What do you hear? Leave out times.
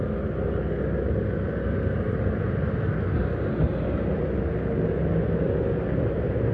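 Steady engine and road rumble from a vehicle driving slowly along a town street, amid light traffic.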